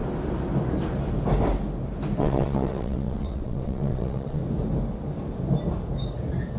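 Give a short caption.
Inside a moving electric multiple-unit commuter train, the Taiwan Railways EMU700 local set EMU729+EMU730, running at speed between stations. A steady rumble of wheels on rail with running noise, and occasional light clicks.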